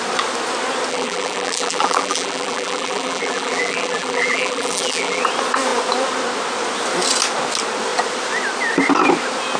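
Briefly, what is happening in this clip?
Honeybees buzzing around an open hive: a faint, steady hum.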